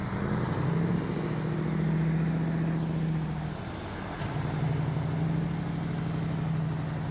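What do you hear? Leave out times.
Mercedes-Benz Actros truck's diesel engine pulling at low speed.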